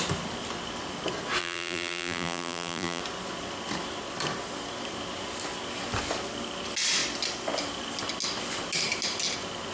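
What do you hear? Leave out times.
Scattered clicks and clacks of metal switch straps and switches being handled in a wall switch box.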